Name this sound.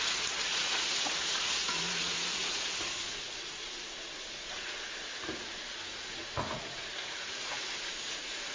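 frying meat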